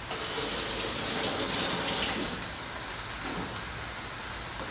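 Kitchen sink tap running water over vegetables being washed, a rush of water for about two seconds that then drops away to a low hiss.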